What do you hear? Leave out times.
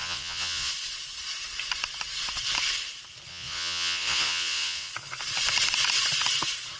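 Skis turning on snow.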